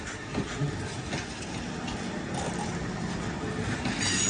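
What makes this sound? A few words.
train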